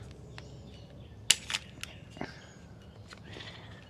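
A few sharp clicks from a Ruger 9E's spare pistol magazine being handled and pressed. The loudest comes about one and a half seconds in, with two lighter ones soon after.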